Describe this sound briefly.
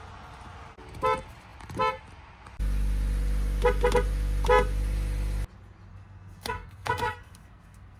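Horns of many different cars sounded one after another, mostly short toots in twos and threes.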